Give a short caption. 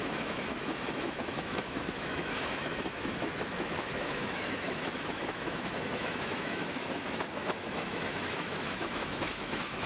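Freight cars of a long mixed manifest train rolling past close by: a steady, loud rumble of steel wheels on rail, with the clicking of wheels over the track.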